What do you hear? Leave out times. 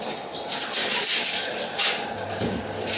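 Several short bursts of scraping and rustling as vegetables are handled and cut with a knife at the kitchen sink.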